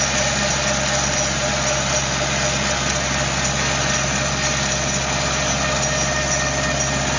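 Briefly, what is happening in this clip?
Tractor engine running with a Turf Pride DSA7000 deep-tine aerifier working behind it, a steady mechanical drone with a high hiss on top.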